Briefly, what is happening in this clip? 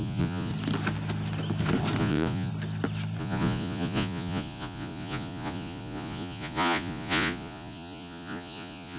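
Corrugated plastic (Coroplast) kayak hull being folded and handled: irregular sharp cracks and pops of the plastic sheets flexing and snapping into shape, a dozen or so spread out. A faint steady background lies under them.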